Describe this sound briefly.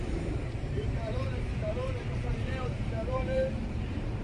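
City street noise: a steady low traffic rumble, with people talking in the background.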